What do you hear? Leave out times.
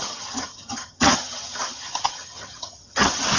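A Palm King Pro egrek, a long-pole harvesting sickle, being pulled through oil palm fronds.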